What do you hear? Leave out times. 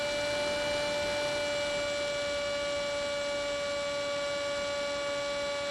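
FPV model plane's motor and propeller whining steadily, heard from on board.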